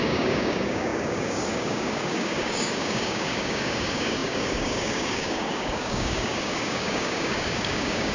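Shallow river water rushing over a rocky riffle, a steady rush of noise, with some wind buffeting the microphone.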